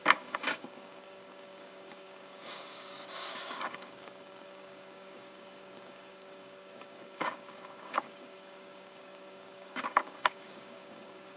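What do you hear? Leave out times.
Steady electrical mains hum.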